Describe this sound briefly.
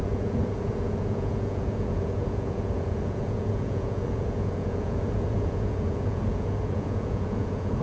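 Car driving steadily through a road tunnel, heard from inside the cabin: an even drone of engine and tyre noise with a few constant hums, unchanging throughout.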